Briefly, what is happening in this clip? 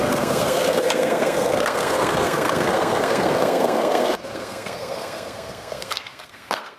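Skateboard wheels rolling on pavement, broken by sharp clacks of the board hitting the ground and obstacles.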